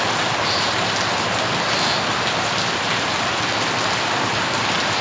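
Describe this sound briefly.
Rain falling on muddy floodwater over a road: a steady hiss and patter of drops striking the water surface.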